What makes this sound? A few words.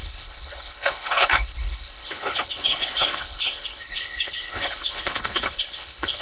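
insects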